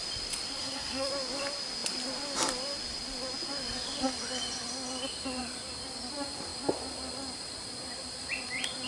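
Insects in a tropical forest tree: a steady high-pitched drone, with the lower hum of flying insects wavering in and out. A few short high chirps come near the end.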